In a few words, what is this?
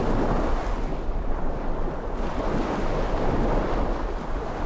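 ocean waves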